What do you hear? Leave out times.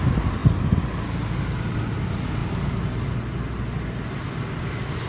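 Car driving along a road, heard from inside the cabin: a steady low engine hum with tyre and road noise.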